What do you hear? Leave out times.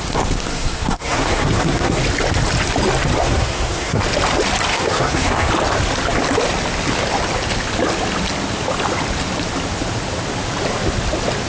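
Choppy water lapping and splashing around a small model outrigger sailing canoe as it moves, a steady rushing wash.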